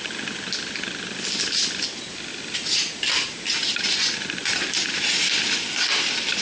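Clear plastic bag crinkling and rustling in short irregular crackles as a plastic model-kit sprue is pulled out of it and handled.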